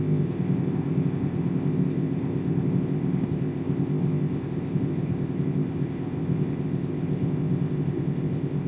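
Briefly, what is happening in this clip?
Steady cabin noise inside a Boeing 747 on final approach with its flaps extended: an even, low rumble of engines and rushing air with no change in level.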